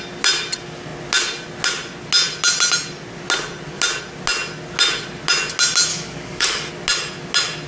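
Hand hammer striking a hot bar on a steel anvil, drawing the metal out between two shoulders: sharp ringing blows about two a second, with a few quicker, lighter strikes in between.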